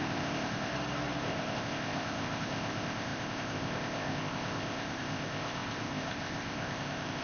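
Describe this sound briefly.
Tractor engine running steadily under load, driving a rear-mounted water pump, with the rush of the pumped water gushing out.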